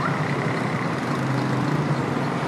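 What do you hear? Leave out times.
Steady city traffic on a busy avenue: car and bus engines and tyres running together.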